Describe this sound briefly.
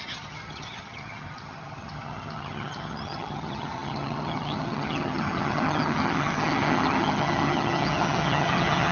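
Jet airliner engines rumbling and slowly fading, with small birds chirping.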